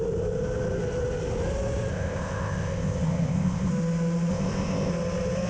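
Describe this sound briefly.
FPV quadcopter's four EMAX RSII 2206 2700KV brushless motors and propellers buzzing, heard from the onboard camera over a steady rush of air.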